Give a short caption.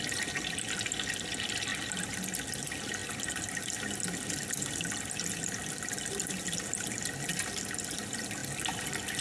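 Aquarium filter pump stirring the tank water: a steady bubbling and trickling, dotted with many small bubble pops, with a faint steady hum from the pump.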